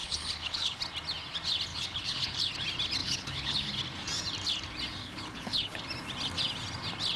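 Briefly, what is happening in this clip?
Birds chirping.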